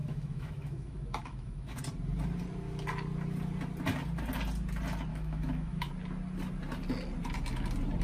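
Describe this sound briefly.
Ice cubes clinking and clacking as they are scooped from an insulated ice bucket into a plastic cup, in separate sharp knocks, over a steady low hum.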